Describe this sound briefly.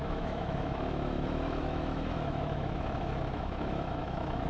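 Dual-sport motorcycle engine running under way, its pitch rising and falling with the throttle.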